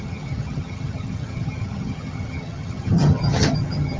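Steady low road rumble of a car driving on a highway, heard from inside the cabin. About three seconds in, a louder noisy burst lasts just under a second.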